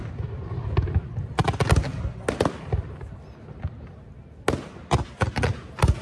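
Fireworks display: aerial shells bursting in quick clusters of sharp bangs, with a lull about three and a half seconds in before another rapid run of bangs.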